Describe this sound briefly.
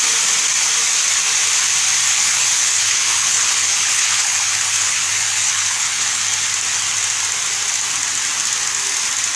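N-gauge model trains running on plastic viaduct track.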